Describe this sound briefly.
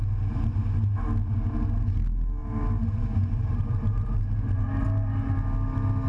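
Race car engine under load, heard from inside the open-top, stripped cockpit with heavy wind and road rumble. Its pitch rises and falls through gear changes and corners.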